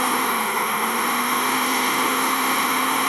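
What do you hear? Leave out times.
Small handheld torch burning with a steady hiss and a low hum, melting sealing wax.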